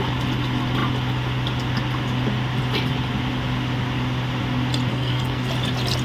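A pot of chicken, rice and spiced water on the stove gives a steady watery hiss, with a low steady hum underneath and a few faint clicks.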